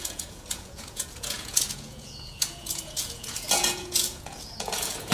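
Several dogs eating from metal bowls on a tiled floor: irregular clinks and clatters of the bowls as the dogs push into them while chewing.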